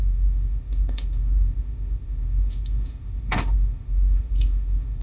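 A few sparse, sharp clicks from handling plastic wrapping and tape around a die-cast toy car, the sharpest about two thirds in, over a steady low hum.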